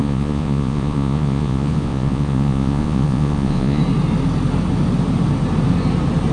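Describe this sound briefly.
JCB 3DX backhoe loader's diesel engine running steadily as the machine drives slowly forward.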